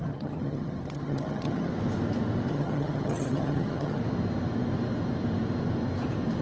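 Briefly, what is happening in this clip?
Intercity passenger train pulling out of a station, heard from a carriage window: a steady rumble of wheels on rails, with a whine that slowly rises in pitch as the train gathers speed.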